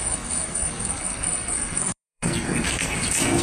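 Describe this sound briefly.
Outdoor ambience.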